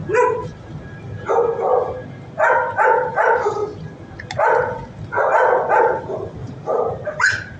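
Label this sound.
dog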